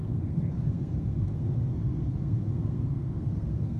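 Steady low cabin drone of a Boeing 777-200ER in flight: engine and airflow noise heard from inside the passenger cabin.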